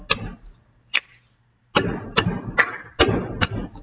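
Hands slapping a wooden desktop and clapping in a rhythmic hand-pattern game, about nine sharp smacks. The first few are spaced out, then they come in an even run of about two and a half a second.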